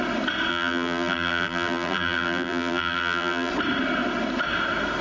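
Didgeridoo playing a continuous drone, its tone swelling and shifting in a steady rhythm of roughly one pulse a second.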